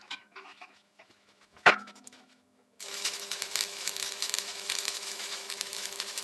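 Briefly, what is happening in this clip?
Electric arc welding on a steel frame.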